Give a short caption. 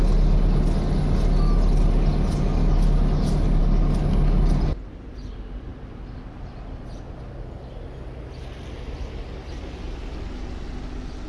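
A train running close by, loud, with a steady engine drone and some clanking.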